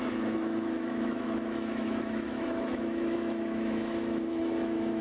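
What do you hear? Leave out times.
Union Pacific Big Boy 4014, a 4-8-8-4 steam locomotive, runs past with a steady rumble and hiss.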